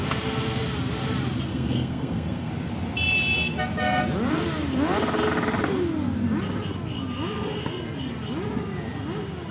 Leba, city center, bridge over Leba canal - biker's parade
a numerous group of bikers cursing around the city, cranking up the engines, spinning wheels, sputtering the exhaust pipes, showing off. crowds cheering the bikers.